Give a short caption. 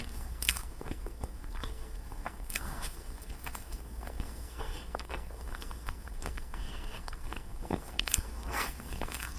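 Close-miked eating sounds of a snow-skin mochi (xuemeiniang): soft, wet bites and chewing with many small mouth clicks throughout.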